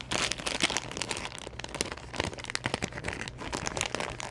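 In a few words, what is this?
plastic bag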